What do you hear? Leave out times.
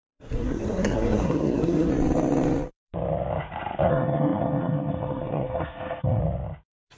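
Dog growling and snarling loudly in a few separate stretches broken by short silences.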